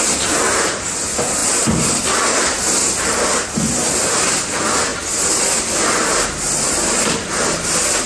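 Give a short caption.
Irregular rubbing and scraping strokes of a long-handled tool worked over carpet, with a few sharp knocks.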